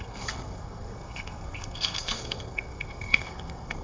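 Light plastic clicks and handling of a pneumatic solenoid valve's plug connector and its wires as it is fitted back together, with a small cluster of clicks midway and one sharper click near the end.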